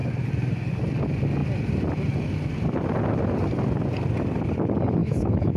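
A vehicle in motion, with a steady engine-and-road rumble and wind buffeting the microphone.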